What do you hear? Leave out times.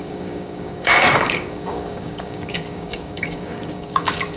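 Handling in a stainless-steel pressure-cooker pot of stock and rice.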